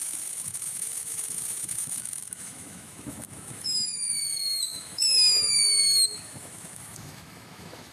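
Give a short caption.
Ground fountain firework erupting with a steady high hiss and crackle of sparks.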